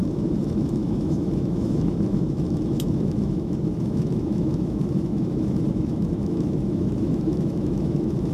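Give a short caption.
Steady rumble of a Boeing 737-900's CFM56-7B engines and airflow heard inside the passenger cabin during the climb after takeoff. It stays even throughout, deep and without breaks.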